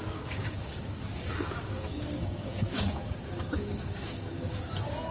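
Steady high-pitched drone of insects, with a single sharp knock about two and a half seconds in.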